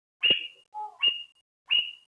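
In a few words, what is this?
parakeet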